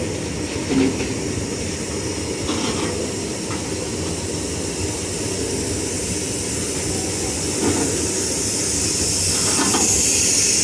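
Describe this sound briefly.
Loaded open freight wagons of a long goods train rolling past.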